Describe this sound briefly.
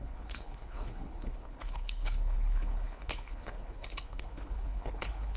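Close-miked chewing and biting of soft cocoa-dusted, cream-filled mochi: wet mouth clicks and smacks at an irregular pace, over a steady low hum.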